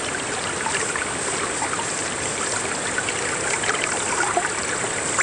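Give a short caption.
Water pouring steadily from a stone fountain's spout and splashing into its trough.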